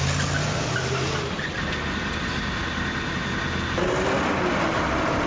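Street traffic: a pickup truck's engine running as it drives close by, then car engine and road noise. The sound changes abruptly about a second in and again about three and a half seconds in.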